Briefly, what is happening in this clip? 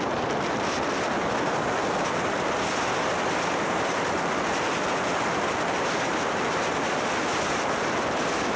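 Steady rush of wind over the microphone of a camera mounted on a moving motorbike, with the motorbike's running noise blended in and no distinct engine note standing out.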